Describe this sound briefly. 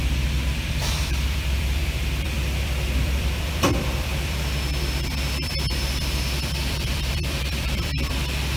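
Multi-spindle aluminium drilling and tapping machine running, a steady low motor hum under an even hiss.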